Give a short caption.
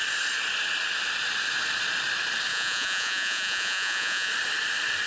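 Dental high-speed drill and suction running in the mouth while a metal crown of the bridge is opened.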